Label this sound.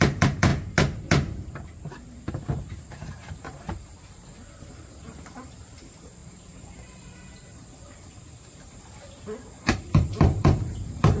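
hammer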